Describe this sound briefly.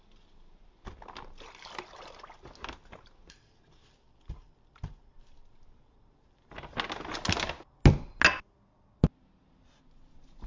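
Kitchen food-prep sounds: glass bowls clinking against a steel pot as ingredients are tipped in.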